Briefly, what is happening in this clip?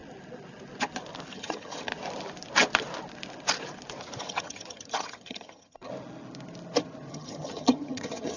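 Fingers poking, squeezing and stretching soft slime.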